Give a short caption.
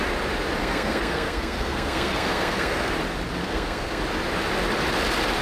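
Heavy rain on a moving car and tyres hissing on the wet road, heard from inside the car.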